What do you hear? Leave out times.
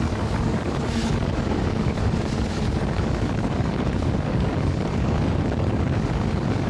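Quadcopter's four brushless motors and 9-inch propellers humming steadily, heard through the microphone of the camera on board, with wind rushing over the microphone.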